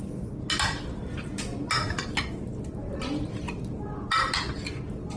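A spoon stirring raw prawns in a spice marinade inside a glass dish, with scattered sharp clinks of the spoon against the glass. The loudest clink comes a little over four seconds in.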